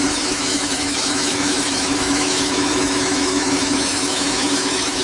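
Motor-driven grinding wheel grinding a long steel bar, throwing sparks: a steady hiss of metal on the abrasive wheel over the motor's steady hum.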